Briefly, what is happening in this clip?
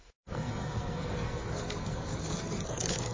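Hands stretching and pressing a thick butter slime.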